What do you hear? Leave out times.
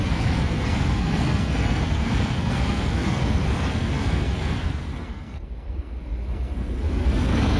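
E7/W7-series Shinkansen trains running through a station at speed: a loud, steady rush of air and wheels on rail, swelling and fading with each pass. The sound breaks off and jumps abruptly a few times, and in one stretch a steady high whine rides over the rush.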